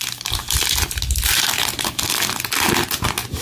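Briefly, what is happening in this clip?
Foil trading-card pack wrapper (2020 Panini Mosaic football) crinkling and tearing as it is ripped open by hand.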